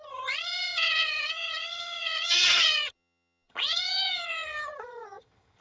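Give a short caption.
An angry cat yowling over and over.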